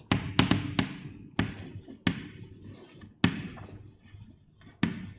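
Chalk tapping against a blackboard while writing: about seven sharp, unevenly spaced taps, each with a short echo.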